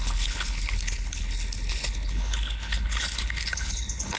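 Dry pine needles and twigs rustling and crackling as a hand reaches in among them and picks up a small toy car: scattered light crackles, a little louder near the end, over a steady low rumble.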